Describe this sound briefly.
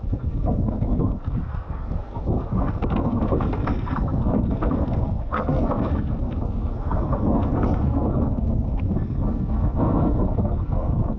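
Wind buffeting the microphone over the wash of water along a one-person outrigger canoe being paddled, with short splashes from the paddle strokes.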